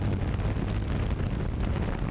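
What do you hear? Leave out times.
DJI Phantom quadcopter's motors and propellers humming steadily in flight.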